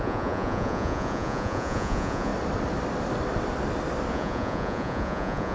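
Steady low rumble with wind on the microphone as an 8520 class DART electric train approaches from far off; a faint high hiss swells and fades in the middle.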